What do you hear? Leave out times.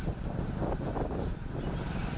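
Wind buffeting the microphone in a steady low rumble while the camera moves alongside the runners.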